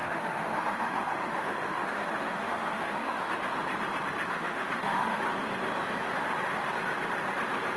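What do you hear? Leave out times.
Union Pacific coal train's loaded hopper cars rolling past, a steady noise of steel wheels on the rails.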